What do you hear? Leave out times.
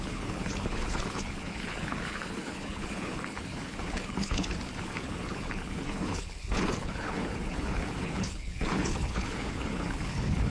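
Mountain bike ridden fast down a dirt singletrack, heard from a handlebar-mounted camera: a continuous rush of wind buffeting the microphone over the tyres on dirt, with scattered sharp rattles and knocks from the bike over bumps.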